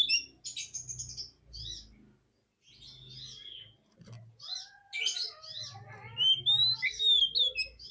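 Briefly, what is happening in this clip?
Oriental magpie-robin (kacer) singing: loud, varied whistled phrases and trills in bursts with short pauses, and a few sharp clicks among them.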